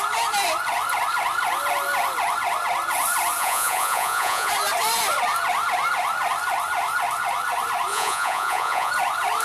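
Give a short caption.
Emergency vehicle siren sounding in a fast yelp.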